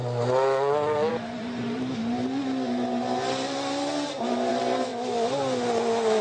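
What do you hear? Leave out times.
Rally car engines revving hard, the pitch falling as the driver lifts off and climbing again under acceleration.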